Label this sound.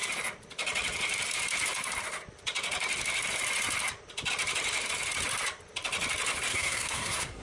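wood scraping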